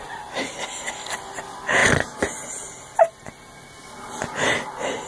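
Dog snorting and sniffing at a bedsheet, with one loud snort about one and a half seconds in and a short squeak about a second after it.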